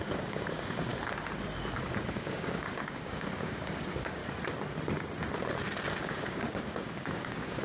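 Many fireworks and firecrackers going off all around at once: a dense, irregular crackle of sharp bangs over a steady noisy background.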